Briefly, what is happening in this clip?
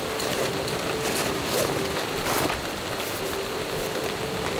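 Steady rain pattering on a camping tarp overhead.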